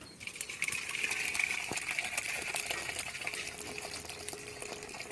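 Thin cooking liquid from cooked vegetables and dal pouring in a steady stream from one metal pot into another, a splashing hiss that starts about half a second in.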